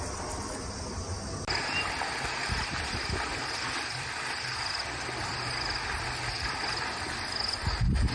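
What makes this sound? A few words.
insect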